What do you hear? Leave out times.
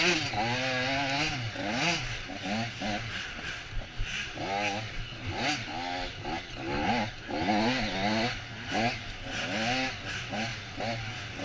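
Dirt bike engine heard from on board, its revs rising and falling again and again with constant throttle changes while racing through a tight woods trail, with frequent knocks from the rough ground.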